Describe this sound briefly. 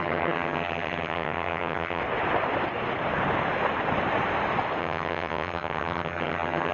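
Sea surf washing steadily against a rocky shore, with wind on the microphone.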